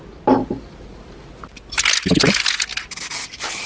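A sharp knock about half a second in, then an aerosol spray can hissing in short bursts from about three seconds in as it is sprayed over the cutting mat.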